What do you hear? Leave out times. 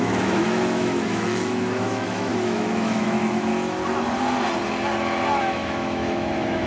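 Two drag-racing cars launching side by side and accelerating hard down the strip, their engines revving up through the gears with stepped rises in pitch.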